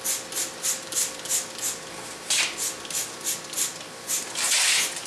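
Hand trigger spray bottle squirting degreasing cleaner onto an engine in quick short pumps, about three a second, with a longer, louder spray about four and a half seconds in.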